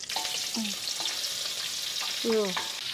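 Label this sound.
frying oil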